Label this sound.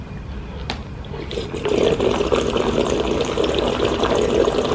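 drinking water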